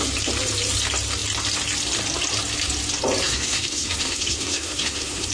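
Sliced onions sizzling and crackling in hot oil, with a dried red chilli and cumin seeds, just after being dropped into the pan, with a faint steady hum underneath.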